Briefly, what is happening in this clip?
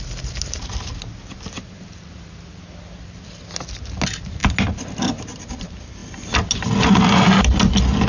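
Light clicks, taps and small rattles of metal and plastic model-locomotive parts being handled and fitted by gloved hands.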